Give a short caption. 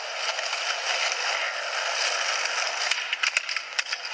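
Skateboard wheels rolling and scraping on concrete with scattered sharp clacks, played back tinny and hissy through a camcorder's small built-in speaker.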